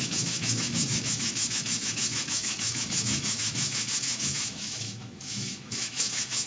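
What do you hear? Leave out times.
Horsehair brush buffing paste wax on dyed leather by hand: quick, even back-and-forth strokes of bristles scrubbing over the waxed surface, polishing it to a gloss.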